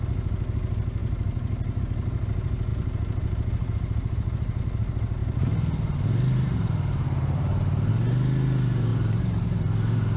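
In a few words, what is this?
motorcycle engine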